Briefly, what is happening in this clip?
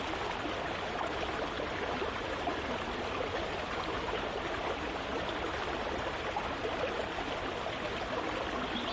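A steady, even rushing noise like running water.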